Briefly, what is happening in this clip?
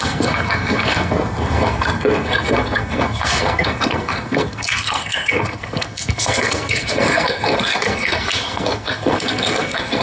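Close-miked wet eating sounds: chewing and slurping raw seafood dressed in chilli sauce, with dense, irregular sticky clicks and squelches. Now and then there is the soft scrape of food being dipped and stirred in a small ceramic sauce bowl.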